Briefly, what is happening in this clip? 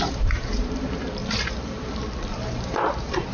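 A metal spoon scraping wet cornbread dressing out of a glass bowl into a disposable aluminium foil pan: a few soft wet plops and squishes.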